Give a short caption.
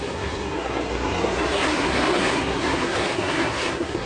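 Winged dirt-track sprint cars racing, their V8 engines running hard in a continuous drone with pitch swells as cars pass.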